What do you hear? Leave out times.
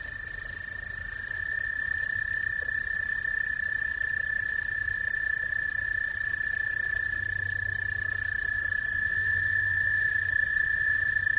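Frogs trilling: a long, steady, high-pitched trill runs without a break.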